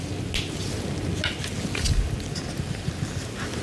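Light handling noises of small plastic lab items (a dropper and a test cassette) in gloved hands: one sharp click about half a second in, a weaker click about a second later, and a few faint ticks.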